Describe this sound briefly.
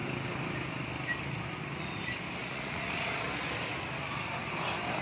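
Road traffic in a jam: vehicle engines running in slow, congested street traffic, a steady rumble with no single vehicle standing out.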